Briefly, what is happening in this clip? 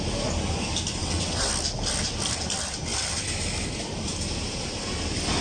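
Steady din of a garment factory floor.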